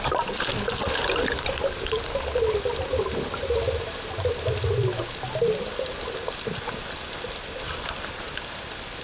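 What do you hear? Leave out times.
Underwater sound picked up by a camera in a waterproof housing.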